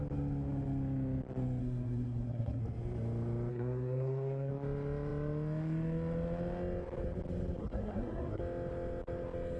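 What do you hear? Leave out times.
Suzuki sportbike engine running at cruising speed, its note rising and falling slowly with the throttle and stepping abruptly a few times, heard over wind buffeting on the helmet camera's microphone.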